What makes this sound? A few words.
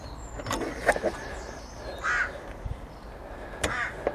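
crow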